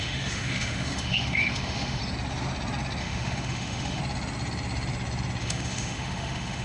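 Outdoor ambience: a steady low rumble with a couple of short bird chirps about one and a half seconds in.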